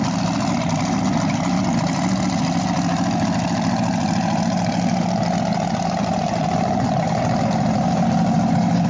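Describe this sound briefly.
Mega mud truck's big engine running at a loud, steady idle as the truck rolls slowly, with no hard revving.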